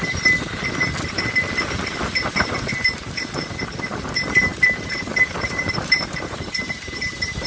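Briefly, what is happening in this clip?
Horse pulling a cart at a steady pace, its hooves beating an even rhythm over the cart's rattle. A high ringing tone pulses along with the stride.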